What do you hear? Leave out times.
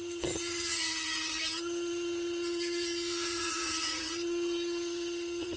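Dremel rotary tool with a cut-off wheel running at a steady high whine, notching a piece of PVC pipe. In stretches the wheel bites into the plastic with a hissing rasp and the motor's pitch sags slightly under the load.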